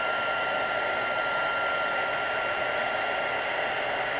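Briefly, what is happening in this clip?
Heat embossing tool (heat gun) running steadily, its fan blowing hot air with a steady whine over a rushing noise, melting white embossing powder on paper.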